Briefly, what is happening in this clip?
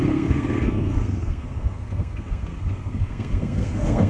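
Pit bike's single-cylinder engine running on a trail ride.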